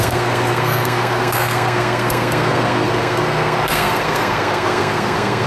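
Steady fan hum, with two small sharp metallic clicks, about one and a half seconds in and again near four seconds, as a cordless driver is handled.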